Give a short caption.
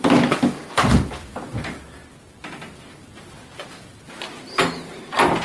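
Wooden closet doors being handled and pushed shut: three bursts of knocks and latch clicks.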